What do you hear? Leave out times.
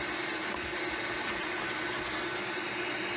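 Rug Doctor carpet shampooer's vacuum motor running steadily with a constant hum.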